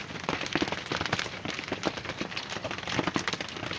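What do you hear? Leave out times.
Hail and heavy rain pelting bare earth: a dense, steady clatter of countless small impacts.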